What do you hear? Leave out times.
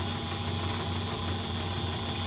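Yoko portable embroidery machine stitching a design with its cover off: a steady motor hum under a rapid, even needle rhythm. It is running normally, its sensors now all checking out after a 'system self check failed' fault.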